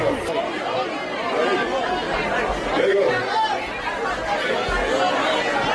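Many people talking at once in a crowded room, a loud jumble of overlapping voices. Low bass thumps are heard at the start and once more near the end.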